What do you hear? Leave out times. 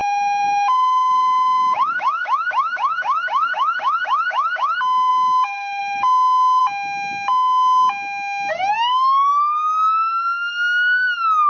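Fire engine siren on a MAN truck cycling through its tones: a slow wail rising and falling.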